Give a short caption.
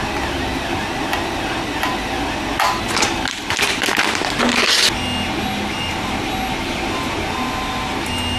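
Handling noise from the parts of an RC truck kit and its transmitter: a few sharp clicks.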